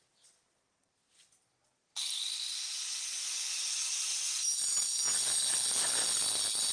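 Angle grinder in a homemade slide-saw frame switched on about two seconds in, spinning up with a steady high whine. From about four and a half seconds in its blade cuts into a solid square steel bar, adding a loud harsh grinding.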